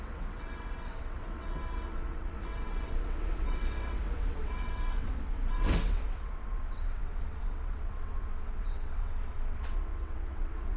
Tram Berlin
Interior of an almost empty tram in Berlin with stops, door noises
Sony PCM D100